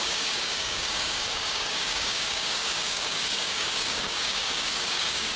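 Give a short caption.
Oxy-acetylene cutting torch hissing steadily as it cuts a bevel along the edge of a steel plate.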